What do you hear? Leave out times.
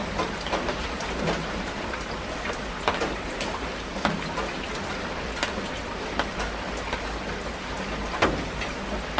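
Steady rain falling on broad plant leaves: a constant hiss scattered with many sharp drop taps.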